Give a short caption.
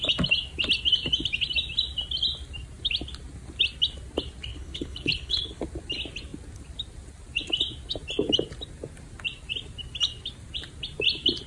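Five- and six-day-old baby chicks peeping.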